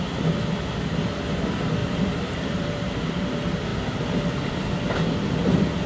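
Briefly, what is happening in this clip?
Keikyu electric train running along the line, heard from inside its rear cab: a steady rumble of wheels on rail with occasional faint knocks.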